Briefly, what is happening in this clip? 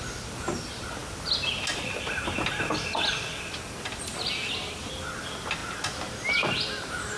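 Woodland birds singing, with many short chirps and trills throughout. A few sharp knocks from handling the log rafter and tools come in between.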